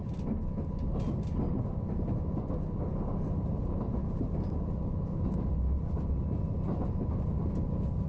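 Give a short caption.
KiHa 183 series diesel train running at speed, heard from inside the carriage: a steady rumble of the underfloor diesel engine and wheels on the rails.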